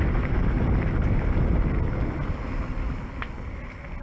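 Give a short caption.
Wind rushing over the microphone of a mountain bike's camera at speed on a fast trail section, a deep buffeting rumble with a few light clicks.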